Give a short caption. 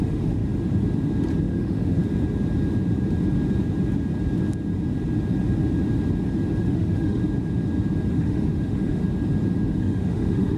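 Steady roar of a jet airliner's engines and rushing air heard inside the passenger cabin as the plane descends on final approach, with a thin steady high whine above it.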